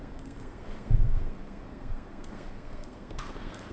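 A few faint, scattered computer mouse clicks over quiet room tone, with a low thump about a second in.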